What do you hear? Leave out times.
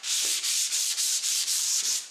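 Hand sanding a wooden tabletop with a 300-grit sanding sponge, rubbing back the cured polyurethane between coats.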